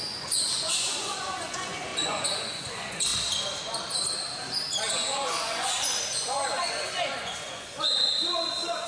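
Indoor basketball game on a hardwood court: a ball bouncing, sneakers squeaking and players calling out, all echoing in a large hall.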